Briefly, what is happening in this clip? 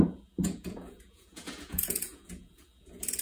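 Torque wrench with a 13 mm socket ratcheting in short irregular runs of clicks, with a few sharp knocks, as the M8 bolts holding a two-cylinder Rotax engine's crankcase halves are torqued down.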